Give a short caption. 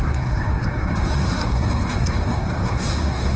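Footsteps and light rustling through undergrowth, with a few sharp clicks like twigs snapping.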